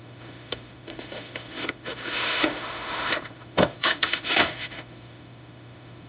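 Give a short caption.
A VHS cassette and its cardboard sleeve handled on carpet: scattered taps and clicks of plastic and cardboard.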